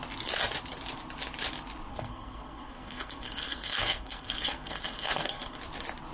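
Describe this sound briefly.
Foil trading-card packs being torn open and their wrappers crinkled, one pack after another.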